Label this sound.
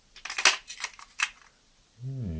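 pump parts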